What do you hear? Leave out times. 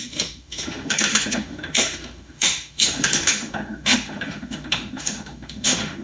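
Irregular small metal clicks and scrapes as a screwdriver tip works a washer into place inside a Hurst shifter's body.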